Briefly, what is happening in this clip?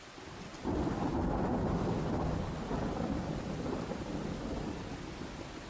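Steady rain with two rolls of thunder.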